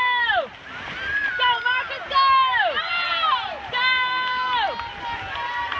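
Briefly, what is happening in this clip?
Spectators yelling and screaming in high, drawn-out cheers, several voices overlapping.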